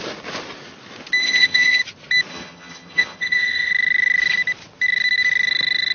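A handheld metal-detecting pinpointer beeping as it is probed in the soil over a buried target. First come a few short beeps, then long, steady tones from about the middle on, as the tip closes in on the object, which turns out to be a coin.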